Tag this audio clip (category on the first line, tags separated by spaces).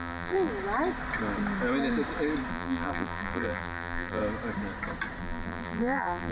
Soundscapes > Nature
alice-holt-forest nature modified-soundscape natural-soundscape field-recording soundscape weather-data phenological-recording Dendrophone raspberry-pi artistic-intervention data-to-sound sound-installation